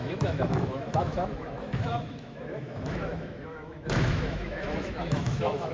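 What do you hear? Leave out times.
Basketballs bouncing on an indoor gym court floor, repeated thuds echoing in the hall under the chatter of players.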